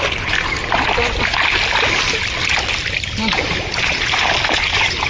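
Shallow pond water splashing and sloshing in small irregular bursts as a seine net is hauled through it and a person gropes in the water inside the net.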